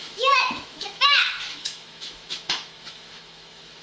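Two short, high-pitched kiai shouts from a young girl doing taekwondo self-defense moves, about half a second and a second and a quarter in, followed by a few light knocks.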